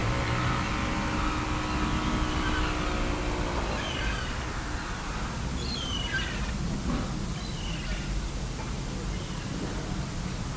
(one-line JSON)
{"title": "Bridport, Dorset, UK - church bells", "date": "2013-07-18 12:00:00", "description": "soundwalk with binaurals from south street, through St Mary's church, down towpath towards West Bay including weir and waterwheel at the Brewery and finally the A35 underpass.", "latitude": "50.73", "longitude": "-2.76", "altitude": "6", "timezone": "Europe/London"}